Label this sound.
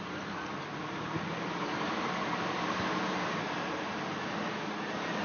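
excavator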